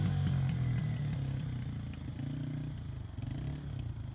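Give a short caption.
Small youth ATV engine revving up and easing off over and over as it is ridden.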